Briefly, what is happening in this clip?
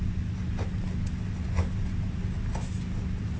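Pen writing on paper.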